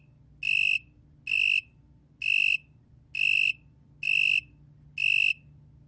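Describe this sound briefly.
Broad-winged tree cricket (Oecanthus euryelytra) singing at 22 °C.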